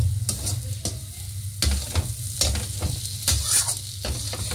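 Metal spoon stirring and scraping a thick chana dal filling around a metal kadhai as it cooks down to a dry stuffing, with irregular scrapes and knocks against the pan over a steady hiss of frying.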